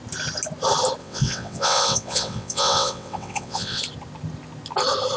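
A man breathing hard through his open mouth, one hissing breath about every second, with a short lull before a last one near the end. He is panting against the burn of a freshly eaten scorpion pepper.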